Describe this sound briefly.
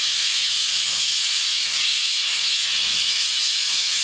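Victorian Railways J class 2-8-0 steam locomotive J541 running past with a train of goods wagons, a broad steady rumble.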